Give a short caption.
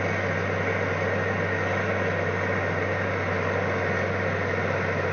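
Road milling machine (cold planer) at work: a steady diesel engine drone mixed with the grinding noise of its cutting drum chewing up the asphalt, unchanging throughout.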